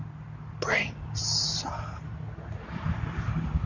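A man whispering: a brief breathy rise about a second in, then a short, sharp high hiss like a whispered "shh".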